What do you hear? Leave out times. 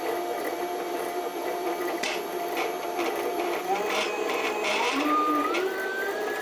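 Stepper motor drive of a home-built CNC mini lathe: a steady whine while the motors hold.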